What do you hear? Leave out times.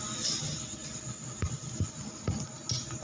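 A steady low hum with scattered light clicks and taps.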